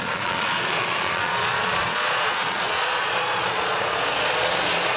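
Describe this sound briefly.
Two vintage gasser drag cars launching side by side and accelerating hard down the strip, their engines climbing steadily in pitch.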